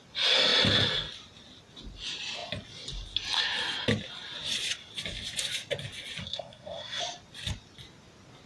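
A man breathing hard: a long, heavy exhale about half a second in, then a string of shorter huffs and puffs, with a short knock near the end.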